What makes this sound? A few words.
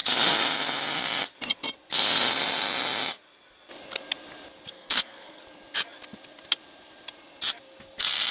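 drill and welder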